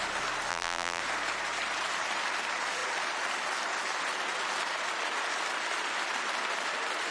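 Large crowd of parliament members applauding, a dense, steady clapping that holds without a break.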